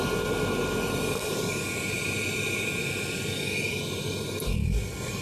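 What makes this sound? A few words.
boiler burner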